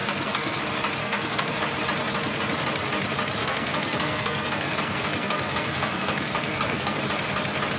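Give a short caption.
Paper bag making machine running steadily: a dense, fast mechanical clatter over a constant hum and hiss.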